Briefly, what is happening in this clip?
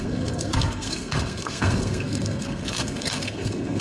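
Knife working on fresh fish on a wooden chopping block: soft scraping and cutting, with a few sharp knocks of the blade striking the block.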